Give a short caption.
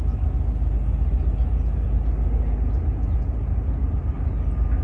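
Tugboat's diesel engine running under steady load across the water as it pushes a log raft: a continuous deep drone with faint steady tones above it.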